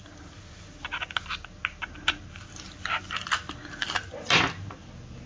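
Hands handling and pressing cardstock photo mats onto a scrapbook page: scattered soft paper rustles and light taps, with one louder crinkle about four and a half seconds in.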